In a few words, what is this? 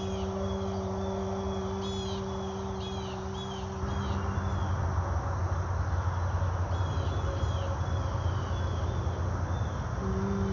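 humming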